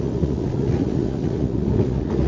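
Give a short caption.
A vehicle running.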